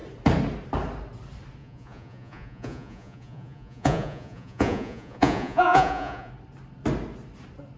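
Boxing gloves striking focus mitts in quick combinations: about nine sharp smacks that echo around the gym, the loudest pair around five and a half seconds in.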